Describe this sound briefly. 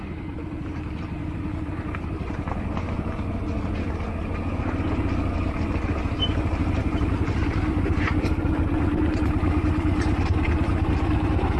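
Yamaha XTZ 125 single-cylinder four-stroke trail bike engine running at low speed on a rough dirt track.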